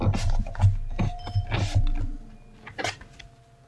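Cardstock being pressed and rubbed down over a stencil in a cardboard box, then peeled off: a run of short paper rustles and scrapes over the first two seconds, with one more brief rustle about three seconds in.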